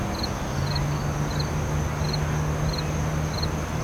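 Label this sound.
diesel locomotive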